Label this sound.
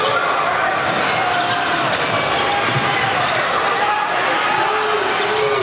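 basketball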